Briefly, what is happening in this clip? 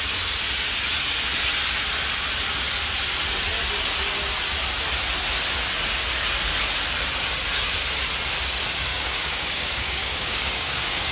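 Steam hissing from Beyer-Garratt steam locomotive 6029's cylinder drain cocks as it rolls slowly in, a steady hiss that grows gradually louder as the engine nears.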